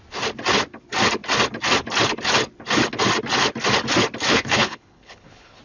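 Rapid back-and-forth rubbing or scraping strokes, about four a second, with two short pauses, stopping abruptly near the end.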